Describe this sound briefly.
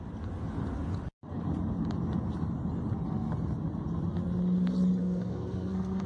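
Steady rumble of a car's engine and tyres on the road, heard from inside the moving car.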